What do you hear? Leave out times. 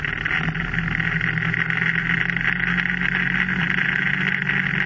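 2016 Polaris RZR 1000 driving, heard from beneath the front end at the front differential.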